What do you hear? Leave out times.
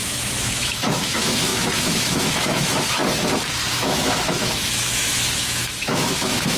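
A water-dipped bristle grill brush scrubbing hot grill grates: a steady sizzle and hiss of water on the hot metal, broken by irregular sharp clicks and knocks as the brush scrapes and strikes the grate bars.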